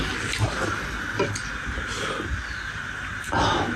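Eating by hand from a steel plate: quiet chewing and fingers working rice, with a small click and one sharp clink about three and a half seconds in as a glass bowl is lifted from beside the plate.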